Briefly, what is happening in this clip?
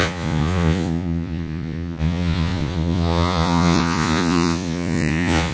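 Several dirt bikes running on a motocross track, their engines revving up and dropping off over and over, with more than one engine heard at once.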